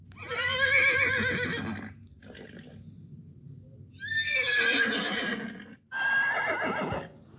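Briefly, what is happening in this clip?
Horse whinnying.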